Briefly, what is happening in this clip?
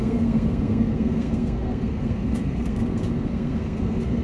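Steady low rumble with a constant hum inside an airliner cabin while the plane taxis on the ground.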